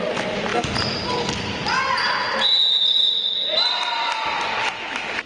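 A referee's whistle blown in one long steady blast about two and a half seconds in, stopping play. Before it, a basketball bounces on the gym floor amid shouting voices.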